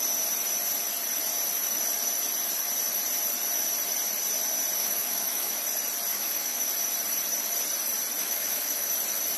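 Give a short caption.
Handheld electric core cutting machine running steadily as its core bit cuts through a brick wall: a loud, unbroken high whine over an even grinding hiss.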